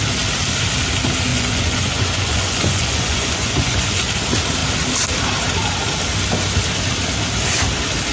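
Peppers and onions sizzling in a hot carbon steel wok on a kamado grill: a steady hiss with a few faint ticks.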